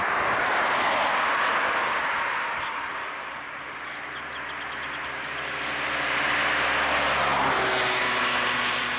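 Two cars passing on the road, one about a second in and another around seven seconds in, each rising and fading away; the second carries a low engine hum.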